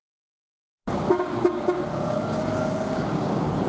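Road traffic with vehicle horns, starting abruptly about a second in: three quick short toots, then a longer steady honk lasting about a second.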